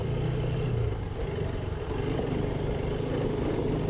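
Bajaj Pulsar RS200 motorcycle's single-cylinder engine running steadily.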